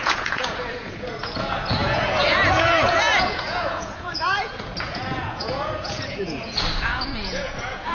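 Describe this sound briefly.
Basketball bouncing on a hardwood gym floor at a free throw, a few separate bounces.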